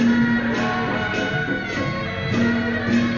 Sec., Guiyang St., Wanhua Dist. - Traditional temple festivals